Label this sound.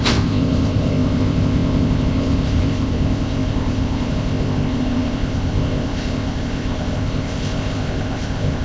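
machine hum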